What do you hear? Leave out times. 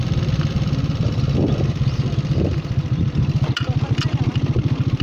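Motorcycle engine running steadily while riding along a paved road.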